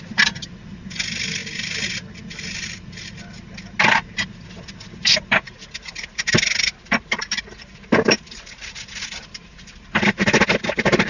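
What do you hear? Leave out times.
Kitchen handling sounds at a plastic mixing bowl.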